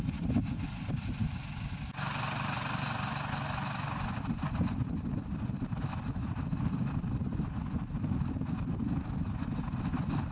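Tractor engine idling steadily, a low rumble; about two seconds in, a steady hiss suddenly joins it.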